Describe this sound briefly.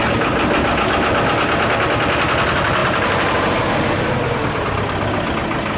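Lister two-cylinder diesel engine of a Winget mini articulated dumper running with a fast, steady clatter.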